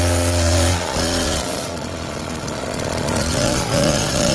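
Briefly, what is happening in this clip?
Two-stroke chainsaw ripping lengthwise along a log under load, its engine note wavering as the cut goes.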